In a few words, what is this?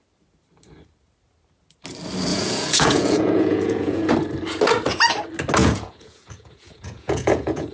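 spinning top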